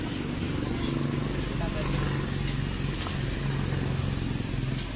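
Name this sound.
engine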